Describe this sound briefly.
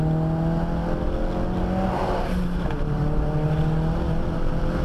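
Modified Ford Focus RS's turbocharged 2.3-litre four-cylinder with an aftermarket Borla exhaust, heard from inside the car at track speed.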